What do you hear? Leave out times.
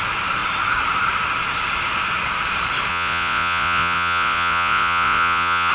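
Steady engine hum of fire apparatus running at a bus fire scene.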